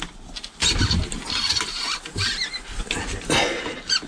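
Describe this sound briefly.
Spanner working the lock nut on the damper rod of a 2007 Suzuki GSX-R750 upside-down fork, with irregular metal clicks, taps and scrapes and a few faint squeaks, while the spacer is held down against the fork spring.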